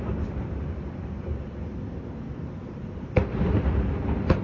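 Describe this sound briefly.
Aerial fireworks shells bursting at a distance.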